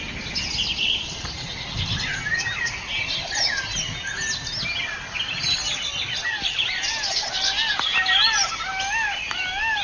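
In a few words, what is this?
bird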